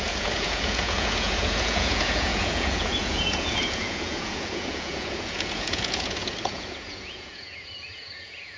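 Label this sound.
birds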